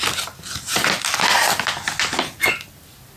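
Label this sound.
paper packet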